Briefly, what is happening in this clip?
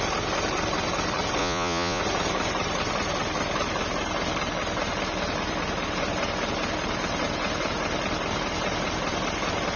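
Isuzu OHC diesel engine idling steadily in its engine bay.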